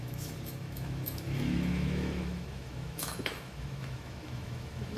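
Light metallic clinking of small screws and tools, with a couple of sharp clicks about three seconds in, over a steady low hum, as a laptop's bottom cover is put back on.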